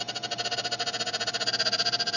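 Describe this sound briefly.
Tool and cutter grinder running with a steady motor whine while its wheel grinds a lathe cutting tool.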